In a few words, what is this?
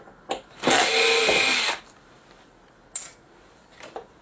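power screwdriver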